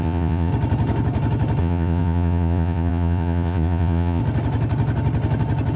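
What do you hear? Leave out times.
Two-wheel walking tractor's single-cylinder diesel engine running steadily while the tractor drives along. It keeps an even, loud beat with no change in speed.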